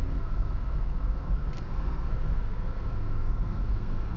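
Jeep driving at about 30 mph, heard from inside the cab: a steady low rumble of engine and tyre noise.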